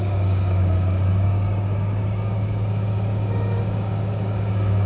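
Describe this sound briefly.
Heavy diesel engines of a Komatsu D51P crawler bulldozer and a dump truck running steadily.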